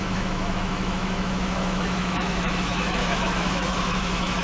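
Steady hum of a car idling in a queue, heard from inside the car, with a single sharp click right at the start.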